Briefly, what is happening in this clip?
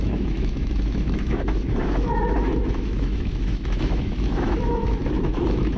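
Mountain bike riding down a rough dirt trail: steady heavy wind buffeting on the microphone and rumble from the tyres. Several short high-pitched squeals come through.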